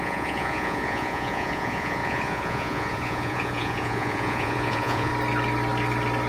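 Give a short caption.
Steady bubbling and water noise from a heavily aerated aquarium's curtain of air bubbles, over a constant low hum.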